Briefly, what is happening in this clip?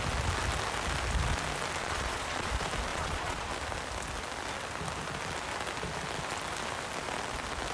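Steady rain falling, an even hiss throughout, with irregular low rumbles that come and go.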